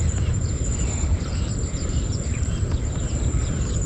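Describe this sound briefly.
Outdoor ambience: a steady low rumble of wind on the microphone, faint bird chirps, and a thin, steady high-pitched whine.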